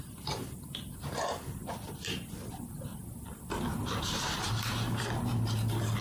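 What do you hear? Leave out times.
Cardboard packaging being handled: faint scattered rustles and light taps.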